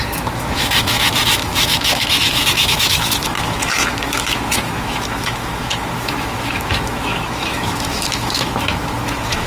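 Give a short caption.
Chef's knife slicing an onion on a wooden cutting board.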